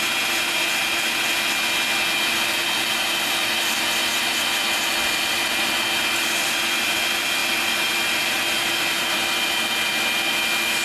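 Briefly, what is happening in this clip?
Shop vacuum running steadily with a whine, its nozzle held at a drilled anchor hole in a concrete foundation wall while an air blow gun blasts the drill dust out of the hole to clean it for epoxy.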